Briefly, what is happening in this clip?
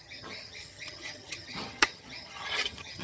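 A metal spatula scraping and clicking as a fried omelette is slid out of an iron karai onto a plate.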